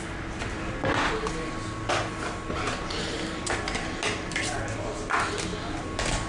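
Trading cards and plastic card holders being handled on a desk: about six sharp, separate clicks and taps, the loudest about a second in, over a faint steady hum.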